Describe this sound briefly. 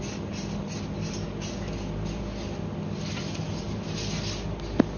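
Steady low hum with a few hard knocks and clatters on a tiled floor.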